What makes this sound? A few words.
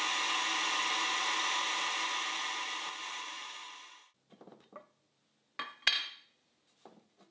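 CNC router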